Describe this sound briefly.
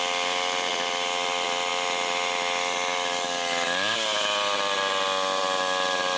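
Echo CS-302 two-stroke chainsaw running, revved up and down over and over.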